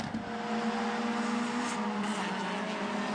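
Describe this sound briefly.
Race car engines accelerating hard, their pitch climbing through each gear and dropping at every upshift, as cars pass one after another.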